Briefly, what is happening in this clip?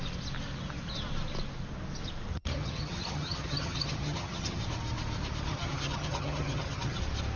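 Knife slicing and scraping raw shark flesh and skin on a wooden chopping board in repeated soft strokes, over a low steady background rumble.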